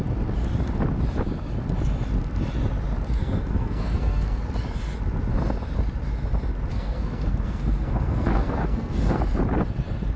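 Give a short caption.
Wind buffeting the microphone of a fast-moving camera: a loud, deep, continuous rush.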